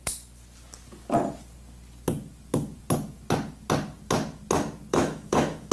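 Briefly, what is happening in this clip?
Upholstery hammer driving decorative dome-head nails through the leather edge into a wooden chair frame. A few scattered taps come first.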